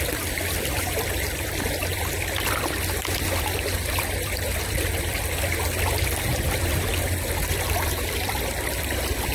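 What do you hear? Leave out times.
Water trickling steadily in a shallow ditch.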